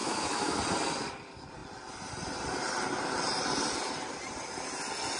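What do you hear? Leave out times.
A flowerpot firework (anar) burning, its fountain of sparks giving a loud, steady rushing hiss.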